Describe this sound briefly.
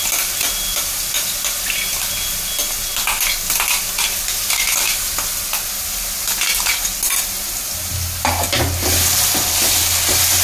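Ground onion paste sizzling in hot oil and spices in an aluminium kadai as it is tipped in from a pot, with frequent clicks and scrapes of utensils against the metal.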